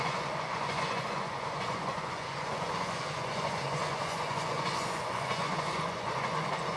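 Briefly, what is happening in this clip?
Container freight train hauled by an EH500 electric locomotive running past, its long string of container flat wagons rolling by on the rails.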